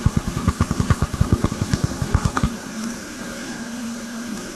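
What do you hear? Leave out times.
Steady electrical hum, with three spells of rapid rattling and swishing as a plastic gold pan holding water and black sand concentrate is shaken by hand.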